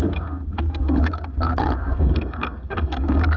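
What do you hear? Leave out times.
Single racing scull being rowed hard: the sculling oar blades splashing through the water, with many sharp clicks and knocks from the oarlocks and sliding seat. A constant low rumble runs underneath, picked up by a camera fixed to the boat.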